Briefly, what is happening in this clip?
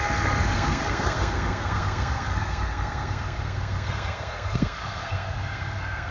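Trailing diesel locomotive of a Canadian National oil train passing and moving away: engine rumble and rail noise fading steadily.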